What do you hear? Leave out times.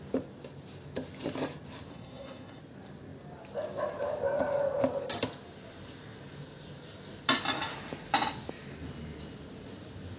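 Mackerel being pressed and turned in flour on a ceramic plate.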